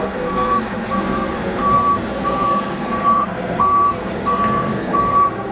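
Forklift warning beeper sounding a steady, evenly spaced beep, about one and a half beeps a second, over the running noise of the forklift.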